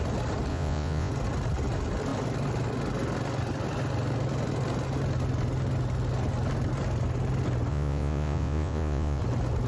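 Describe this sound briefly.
Motorcycle engine running steadily while riding a dirt road, under a constant rush of wind and road noise.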